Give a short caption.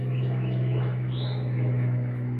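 A steady low hum with a stack of overtones, holding one pitch throughout.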